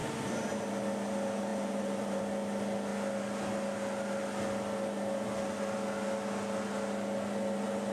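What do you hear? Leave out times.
Hankook VTC 85R CNC vertical turning lathe running with its chuck spinning.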